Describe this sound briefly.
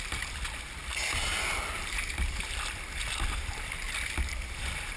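Sea water lapping and slapping against a kayak's hull close to the camera.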